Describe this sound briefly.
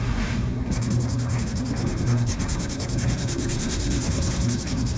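A marker tip scribbling on paper with rapid back-and-forth strokes, filling in an area of colour.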